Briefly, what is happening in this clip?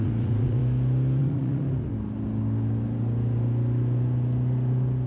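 Toyota Hilux Rogue's 2.8-litre four-cylinder turbo-diesel accelerating hard from a standstill in a full-throttle 0–100 km/h run.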